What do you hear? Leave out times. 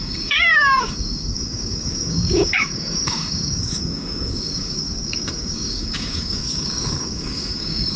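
Cat giving a few short calls while being stroked, over a steady high-pitched insect drone.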